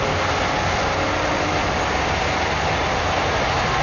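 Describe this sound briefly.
Heavy earthmoving machines' diesel engines running steadily.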